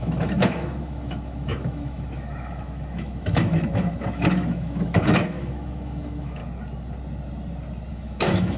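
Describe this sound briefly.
Hydraulic excavator levelling soil.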